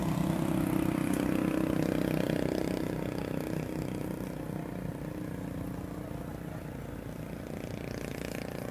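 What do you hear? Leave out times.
Street traffic.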